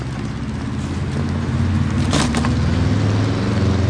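A motor vehicle's engine running with a steady low hum that grows slightly louder over the first couple of seconds.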